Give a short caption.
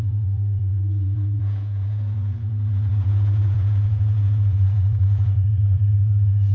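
Electric shoe-shine machine running, its motor and rotating brush roller giving a steady low hum as a sneaker is pressed against the brush.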